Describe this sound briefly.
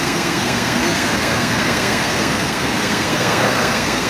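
River waterfall and whitewater rapids rushing steadily.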